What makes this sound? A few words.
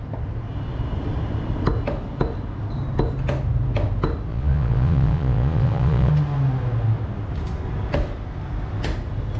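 meat cleaver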